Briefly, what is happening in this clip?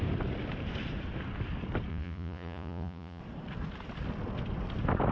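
Wind rushing over a helmet-mounted GoPro's microphone as a mountain bike rolls down a muddy dirt trail, with tyre and frame rattle noise.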